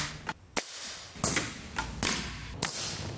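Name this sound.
air rifle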